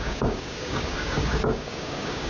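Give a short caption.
Chef's knife slicing bacon strips and knocking against a wooden cutting board: four or so sharp, scattered knocks.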